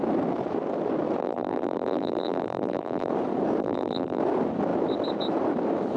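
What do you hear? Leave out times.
Wind blowing on the camera microphone.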